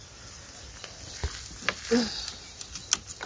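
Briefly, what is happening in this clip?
Scattered dry crackles and snaps of burnt bamboo leaves and stems being stepped on and pushed through.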